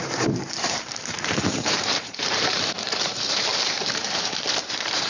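Crinkling and rustling of the white protective wrapping around a PTZ camera as it is handled and pulled off, a continuous crackle of many small clicks.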